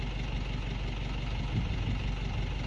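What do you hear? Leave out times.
An engine idling steadily: a low, even hum that does not change.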